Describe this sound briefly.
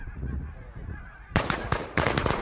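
A large flock of geese honking and calling continuously overhead, over a low rumble.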